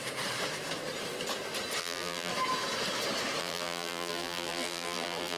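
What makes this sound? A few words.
steam train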